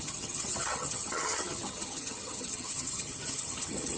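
Rohu fish frying in oil in a covered pan: a steady sizzle, with two short sharp noises about a second in and again half a second later.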